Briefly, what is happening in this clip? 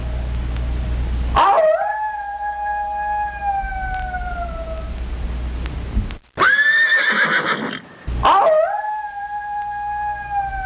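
Canine howling: a long howl that rises.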